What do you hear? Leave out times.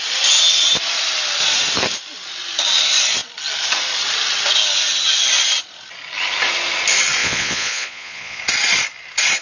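Electric angle grinder with an abrasive disc grinding the steel blade of a rabbit-ears knife. It makes a harsh hiss of abrasive on steel that cuts in and out many times as the disc is pressed on and lifted off in short passes.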